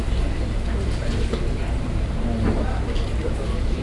at the airport, terminal 1 in the shopping zone of the deaprture area
international city scapes and social ambiences